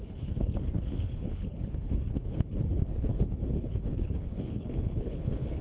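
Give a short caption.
Wind buffeting a camera microphone in flight under a tandem paraglider.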